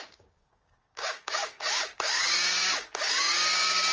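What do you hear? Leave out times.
Power drill boring into a small wooden figure carving to open the gap between its legs. It runs in several short bursts, its motor whine rising in pitch as it spins up.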